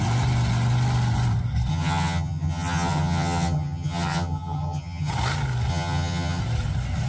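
Monster truck's engine running hard, a low drone that rises and falls with the throttle, with louder surges about one and a half and four and a half seconds in.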